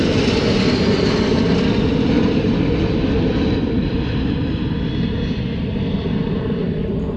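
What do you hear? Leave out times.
A pair of jet aircraft flying past in formation.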